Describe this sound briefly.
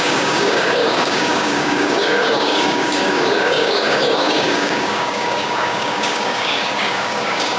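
Restaurant dining-room clatter: scattered clinks of dishes and cutlery over indistinct background voices, with a faint steady whine underneath.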